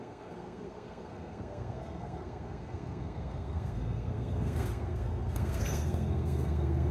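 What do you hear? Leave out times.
City bus heard from inside the cabin. The engine hums steadily.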